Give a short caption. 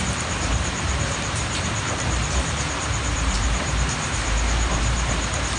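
Light rain falling at night with a steady high-pitched insect trill over it, and a few sharp drip ticks now and then.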